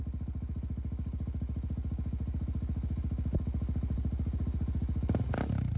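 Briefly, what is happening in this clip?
Suzuki DR-Z400SM single-cylinder four-stroke motorcycle engine running at idle.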